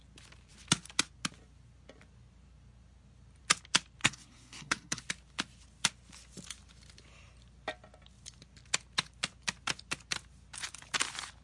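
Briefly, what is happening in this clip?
Irregular sharp clicks and taps of plastic fidget toys being handled and set down on a paper board, some coming in quick clusters, over a steady low hum.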